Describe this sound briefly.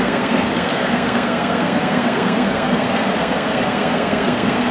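Steady mechanical hum and rumble of a railway station platform.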